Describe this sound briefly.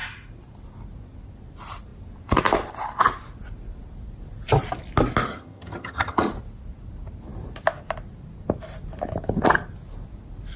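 Hands handling small plastic items and packaging.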